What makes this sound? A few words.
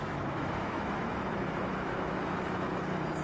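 diesel train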